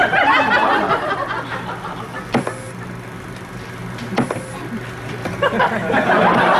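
Studio audience laughing, swelling into a loud burst of laughter near the end. In a lull, two sharp clicks with brief high beeps from the control-panel buttons are heard.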